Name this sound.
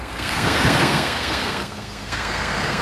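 surf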